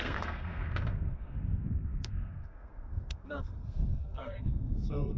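A single shot from a SCAR-pattern 7.62×51 mm (.308) rifle firing a 175-grain match hand load, fired a fraction of half a second in. Its report rings out and fades over about a second and a half.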